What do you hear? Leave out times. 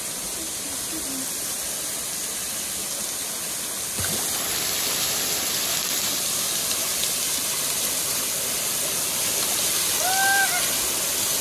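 Small waterfall falling onto rocks and into a pool.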